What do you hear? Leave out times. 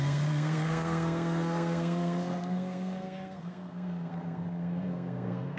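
Cars being driven hard, the engine note climbing under acceleration and dropping suddenly at gear changes, several times over. Tyres squeal at times on the Toyota Supra and Nissan S13 as they lap the circuit.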